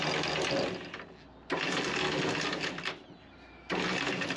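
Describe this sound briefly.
Deck anchor windlass hauling in anchor chain in four short runs, its motor starting and stopping while the chain links clatter rapidly over the gypsy as the anchor is raised.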